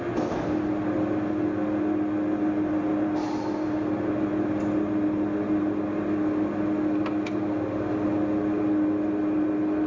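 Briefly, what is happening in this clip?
Poreba heavy-duty engine lathe running, with a steady hum from its motor and headstock gearing. A few short clicks sound as the carriage apron levers are worked.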